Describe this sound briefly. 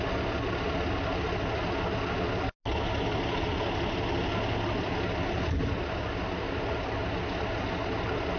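Scania fire truck diesel engine idling steadily, with a couple of short knocks.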